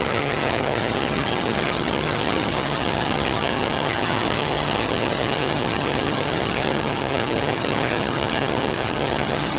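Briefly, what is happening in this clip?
Lineas freight train of enclosed double-deck car-carrier wagons rolling past close by: a loud, steady rush of wheels and wagons on the rails, swelling up just as the train arrives.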